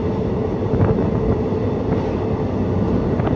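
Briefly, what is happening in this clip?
Indian passenger train coach running along the track, a steady rumble of wheels on rail heard through an open window.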